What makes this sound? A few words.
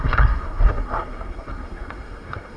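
footsteps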